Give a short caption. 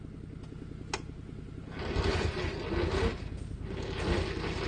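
A Can-Am Defender UTV's engine idling.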